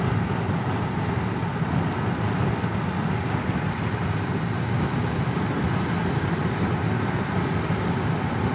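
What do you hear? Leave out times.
Steady road noise of a car driving, a low, even rumble of tyres and engine.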